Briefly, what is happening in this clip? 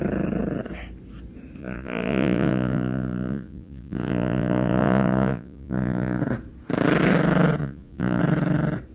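Yorkshire terrier growling with a plush toy clamped in its mouth as a hand pulls at the toy: possessive, tug-of-war play growling.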